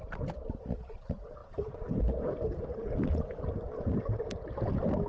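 Muffled underwater sound from a submerged phone's microphone: water churning around the phone as a low, uneven rumble, with irregular thumps and small clicks.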